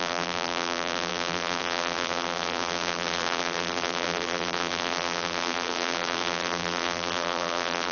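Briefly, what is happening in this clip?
Steady, loud rushing hiss with no change, and faint voices just audible beneath it.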